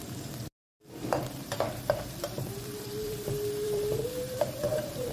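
Sliced red onions sizzling in oil in a wok, with a metal spatula clicking and scraping against the pan several times as they are stirred. The sound cuts out briefly about half a second in, and a steady tone that rises a little and then falls runs through the second half.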